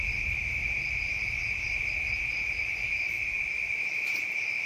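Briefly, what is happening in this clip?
Night insects, crickets, trilling in one steady, unbroken high tone.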